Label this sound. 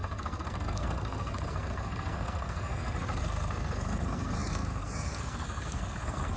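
tractor engine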